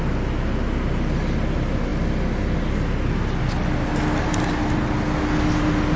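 Steady low engine rumble with a constant hum, unchanging.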